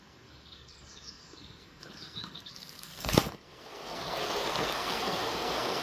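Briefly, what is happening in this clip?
Near quiet with a few faint high squeaks.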